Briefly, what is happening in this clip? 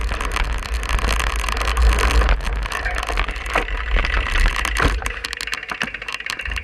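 Cyclocross bike ridden hard over rough dirt and grass: steady wind buffeting on the handlebar-mounted microphone, with tyre noise and a constant clicking rattle from the bike and mount over the bumps.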